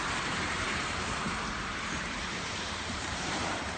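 Small waves washing against a concrete sea wall at high tide, a steady hiss of water, with wind rumbling on the microphone.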